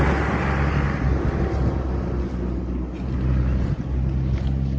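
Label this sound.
vehicle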